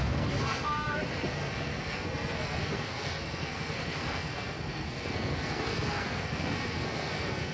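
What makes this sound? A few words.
boat engine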